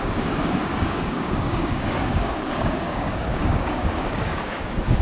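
Small waves surging and washing over a flat rock shelf at the water's edge, with wind buffeting the microphone, gusting harder near the end.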